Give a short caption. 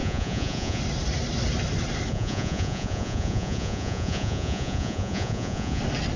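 Steady low rumble of a fire engine's engine running to drive its pump, with a steady hiss over it.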